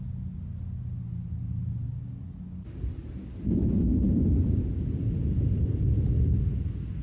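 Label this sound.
thunder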